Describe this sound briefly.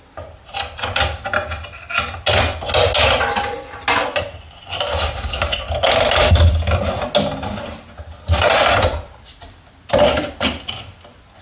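Hand-handling noise from fitting a steel blade onto a Scheppach MSB1100 portable metal band saw: irregular rubbing, scraping and clicking of the blade against the wheels and plastic housing, with dull knocks of the saw body on the wooden bench.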